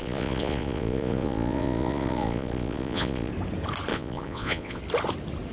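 Shallow seawater lapping and splashing as small children slap at it with their hands, with several short sharp splashes in the second half. About a second in, a young child lets out one long rising-and-falling vocal sound.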